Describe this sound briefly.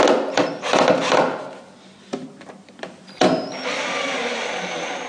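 Cordless drill-driver with a Phillips bit driving two screws into a panel.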